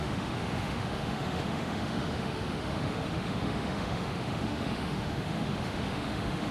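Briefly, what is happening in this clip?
Whitewater river rapids rushing steadily, with a few faint clicks here and there.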